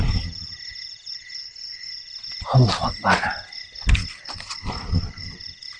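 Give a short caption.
Night insects, crickets among them, chirping in a steady pulsing chorus of high tones.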